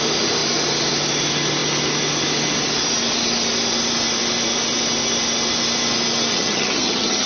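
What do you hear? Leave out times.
Steady noise of running pump and aeration machinery with a low hum that shifts in pitch a few times.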